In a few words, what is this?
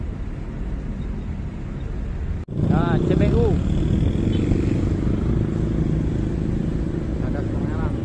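bus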